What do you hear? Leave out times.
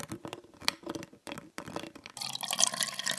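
A run of close-miked drink sounds: a plastic water bottle crackling and its cap twisted open.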